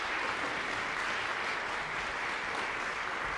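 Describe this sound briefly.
A grand piano's last held chord dies away.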